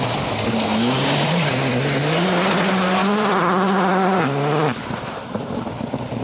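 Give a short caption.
Rally cars driving hard on a gravel stage, one after another, engines revving up and dropping back repeatedly through gear changes, with tyres working on the loose surface. The sound breaks off abruptly several times as one car's pass gives way to the next.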